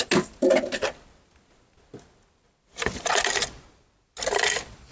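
Small hard loose objects rattling and clinking inside a container as it is shaken and opened, in three short clattering bursts separated by sudden dead-silent gaps.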